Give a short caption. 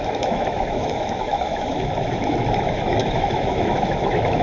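Steady muffled water rushing and gurgling, as heard underwater through a camera housing.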